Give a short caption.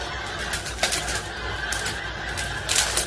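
Plastic and paper food wrappers crinkling and rustling in short, irregular bursts as a packet is pulled open and handled.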